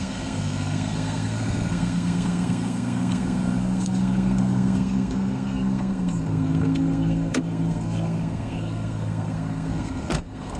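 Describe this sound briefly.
A 2002 Hyundai Elantra's four-cylinder engine idling, a steady low hum that shifts pitch a few times.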